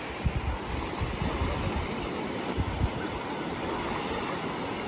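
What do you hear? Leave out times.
Small ocean waves washing and fizzing onto a sandy shore, a steady rush of surf with irregular low rumbles under it.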